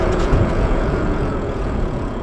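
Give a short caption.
Wind and road noise from riding an e-bike: wind buffeting the handlebar-mounted camera's microphone over the hum of tyres on asphalt, with a faint whine.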